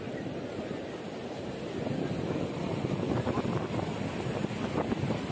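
Ocean surf washing onto a sandy beach, mixed with wind buffeting the microphone; the noise swells about two seconds in and eases near the end.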